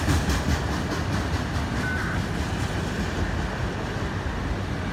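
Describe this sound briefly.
Freight train's autorack cars rolling past, a steady rumble with repeated wheel clicks over the rail joints.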